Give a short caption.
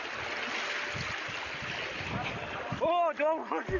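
Shallow river water rushing over rocks: a steady, even rush.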